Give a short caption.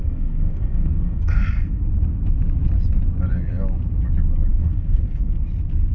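Steady low rumble of a car's engine and road noise heard inside the cabin of a moving car.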